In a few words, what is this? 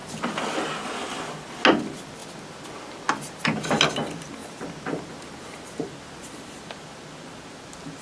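lathe chuck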